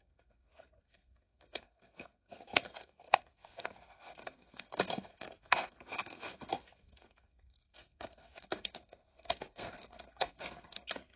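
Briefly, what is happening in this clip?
Scissors snipping through the foil wrapper of a chocolate surprise egg, and the foil crinkling and tearing as it is peeled off, in bursts of crackle and sharp clicks broken by short pauses.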